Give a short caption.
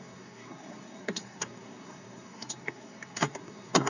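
Computer mouse clicks and keyboard taps at irregular intervals.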